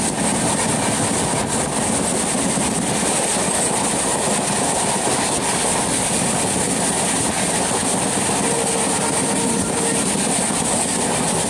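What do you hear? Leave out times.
Passenger train running along the track, heard from inside a carriage: a steady, loud rumble and clatter of the wheels on the rails.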